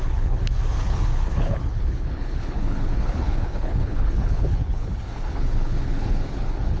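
Wind rumbling steadily on the microphone of a camera filming from a moving car, over the low noise of the car driving. A single sharp click about half a second in.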